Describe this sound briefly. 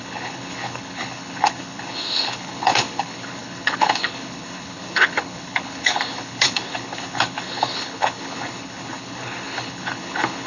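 Irregular light clicks and taps of fingers handling and pressing on a SkyScan atomic clock's plastic back housing.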